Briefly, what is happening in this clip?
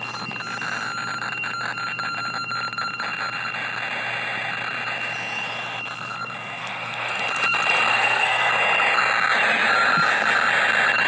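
Radio static.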